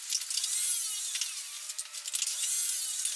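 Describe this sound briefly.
Pencil scratching over a wooden board as a shape is sketched, with short scratchy strokes and light clicks of hand and tools on the bench.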